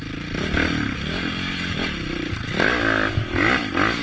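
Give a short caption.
Enduro dirt-bike engine revving hard in repeated surges, its pitch rising and falling, with scraping and clattering alongside.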